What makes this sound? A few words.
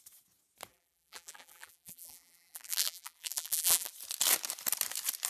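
card pack wrapper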